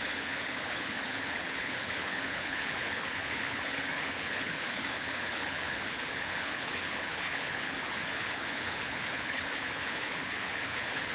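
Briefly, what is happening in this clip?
Steady, unbroken hiss of rushing air in a paint spray booth while clear coat is being sprayed: the booth's airflow and the spray gun's air together.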